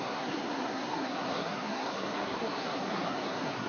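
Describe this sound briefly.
Small creek's water running over rocks: a steady rush, with a few faint clicks scattered through it.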